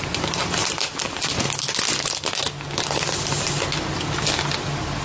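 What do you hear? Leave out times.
Plastic packaging being crinkled and torn open by hand.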